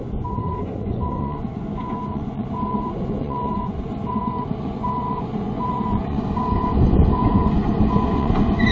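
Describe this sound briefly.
Komatsu D41P crawler bulldozer's diesel engine running under load.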